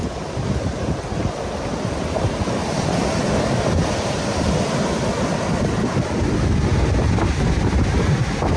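Ocean surf washing onto a sand-and-boulder beach, a steady rush of breaking waves. Wind buffets the microphone in gusts toward the end, with one brief sharp click.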